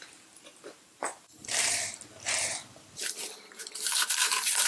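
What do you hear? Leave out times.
Close-up eating sounds.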